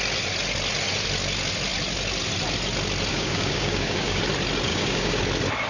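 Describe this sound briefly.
Twin Mercury Racing 525 engines of a performance catamaran running with strong low steady tones.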